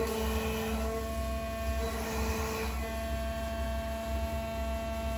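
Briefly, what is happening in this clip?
Addison DB40F CNC pipe bending machine running with a steady hum. A higher whir cuts in briefly several times as the bending axes move.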